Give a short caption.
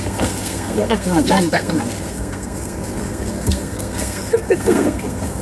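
Indistinct voices come and go over a steady low hum, with a few sharp clicks.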